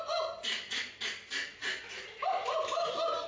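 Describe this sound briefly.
Children laughing: high-pitched voices breaking into quick pulses of laughter, in two runs.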